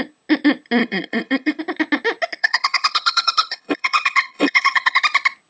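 A woman making a monkey-like vocal noise: a hum pushed out in quick staccato bursts, about eight to ten a second. It starts low, then about two seconds in jumps to a much higher pitch, with a few brief breaks for breath.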